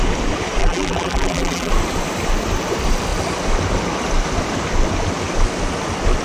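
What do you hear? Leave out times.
Steady outdoor rushing noise with uneven low buffeting, wind blowing across the camera microphone.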